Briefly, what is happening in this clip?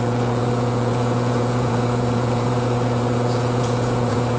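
Steady low electrical hum with a stack of evenly spaced overtones, the mains hum of the high-voltage lab's electrical equipment.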